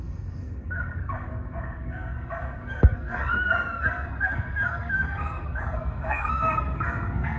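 A pack of Walker foxhounds baying on a fox chase, many voices overlapping, starting about half a second in. There is a brief thump partway through.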